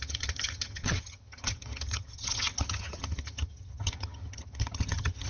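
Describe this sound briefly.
A foil trading-card pack being torn open and crinkled by hand.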